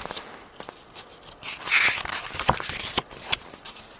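Pages of a paper booklet being flipped and handled: a short rustle of paper about one and a half seconds in, with a few light clicks and taps around it.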